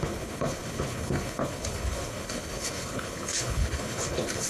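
Gloved fingers tapping and handling a cardboard tablet box and its paper card: a run of light taps and clicks in the first second and a half, then a sharper click and a soft low bump about three and a half seconds in as the box is turned.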